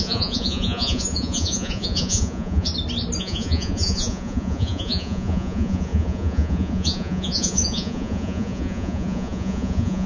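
European goldfinch singing in quick runs of short, high twittering notes, broken by pauses in the middle, over a steady low hum.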